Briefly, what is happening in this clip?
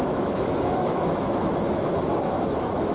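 A train running, heard as a steady low-to-mid noise that slowly fades.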